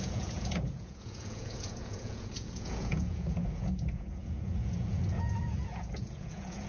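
Shower spray running steadily onto a person and a soaked fur jacket, water splashing and pattering in a small shower stall. The higher hiss of the spray drops about half a second in.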